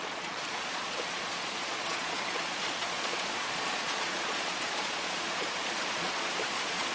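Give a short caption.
Steady thunderstorm rain falling, an even hiss.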